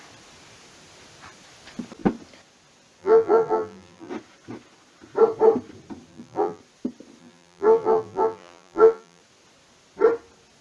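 A dog barking repeatedly in short runs of up to four barks, with single barks between the runs. A single sharp knock comes shortly before the first barks.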